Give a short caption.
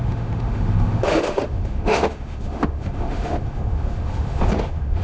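Snow shovels scraping along a snow-covered sidewalk, about seven short scrapes at uneven intervals as snow is pushed and lifted.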